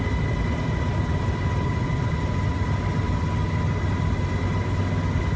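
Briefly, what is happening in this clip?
Steady aircraft engine noise heard from on board: a constant rush with a steady high whine and a low hum.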